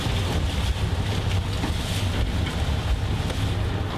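Boat's engine running steadily under way, a constant low drone, with wind buffeting the microphone over the sea.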